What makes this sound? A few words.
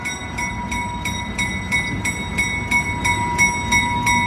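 train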